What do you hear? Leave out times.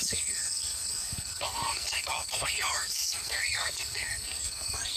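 A young man whispering in short, breathy phrases.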